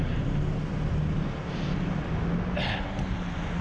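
Steady low rumble of wind on the microphone of a cyclist's action camera riding through city traffic, mixed with the noise of cars around it. A brief sharp sound about three seconds in.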